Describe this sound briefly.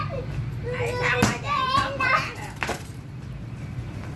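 A young child's high-pitched voice, calling out and squealing in several short spells while playing, with a few sharp knocks in between.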